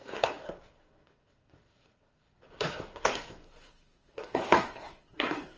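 Cardboard product box being handled and opened on a table: a few short scrapes and rustles with quiet gaps between them.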